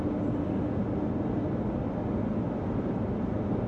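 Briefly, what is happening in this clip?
Steady road and engine noise of a moving car, with a faint low hum that comes and goes a few times.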